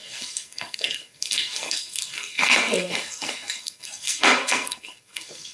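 Pringles potato crisps crunching as they are bitten and chewed: a few short, crackly crunches, the loudest about four seconds in. A brief murmur of a voice comes about two and a half seconds in.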